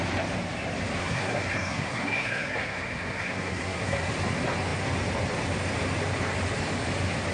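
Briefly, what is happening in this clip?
SUZ 500 track-renewal train rolling slowly along the rail while working: its machinery runs with a steady loud noise and a low hum.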